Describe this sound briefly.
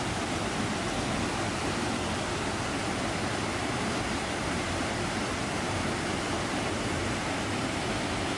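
Small waterfall rushing steadily over rocks, a loud even wash of water noise.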